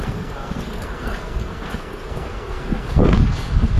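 Footsteps of a person walking on a paved footpath, close to the microphone, with a louder burst of sound a little after three seconds in.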